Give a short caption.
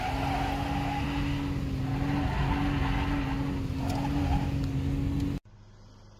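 A spool-equipped car's engine, heard from inside the cabin, revving up and down through the gears under hard acceleration, with short tyre squeals now and then.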